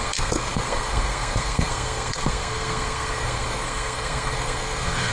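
Scattered sharp clicks of a computer mouse, with a quick run of three near the end, over a faint steady hum.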